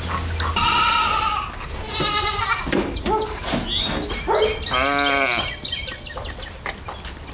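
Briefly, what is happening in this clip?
A run of farm-animal sounds.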